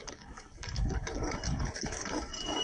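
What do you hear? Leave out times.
KuKirin V1 Pro e-bike rattling and clicking over a rough off-road trail, with low thumps from the bumps.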